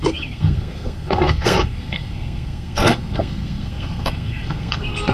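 Light knocks and clicks of bricklaying work: a brick trowel and a level being set against and tapped on the bricks and wet mortar, a few scattered strikes.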